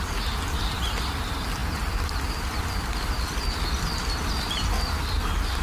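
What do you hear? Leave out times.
Steady rain-like hiss with rapid, high chirps running through most of it, as of rain with birdsong.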